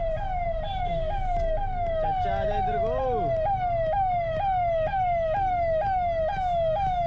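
Ambulance siren sounding in a repeating falling sweep, about two cycles a second, over a low rumble of traffic and engine.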